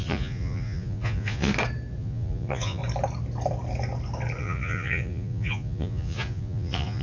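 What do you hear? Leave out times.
Small clicks and light taps of bottles and small tools being handled on a hobby bench, over a low steady hum.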